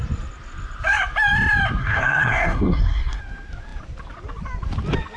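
A rooster crowing once, a long call of about two seconds that breaks near its end, over a steady low rumble.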